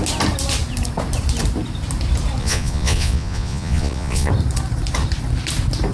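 Irregular knocks, bangs and clatter from workers tearing the roof off a mobile home, over a steady low rumble of wind on the microphone.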